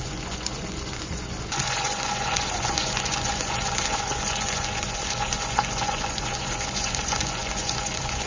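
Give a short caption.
Spam frying in a pan.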